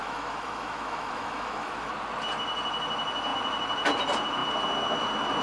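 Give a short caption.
A vintage tram rolling past on the curve of the next track, its running noise growing louder as it nears.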